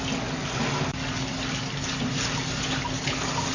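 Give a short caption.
Tap water running steadily into a sink, over a steady low hum.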